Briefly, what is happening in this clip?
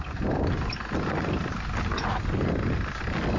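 Mountain bike riding a rough trail: wind buffeting the microphone over a steady tyre rumble, with frequent rattling knocks from the bike over the ground.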